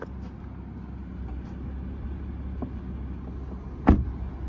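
A 2016 Ford F-150's cab door shut with one loud thud about four seconds in, over a low steady rumble and a few faint clicks.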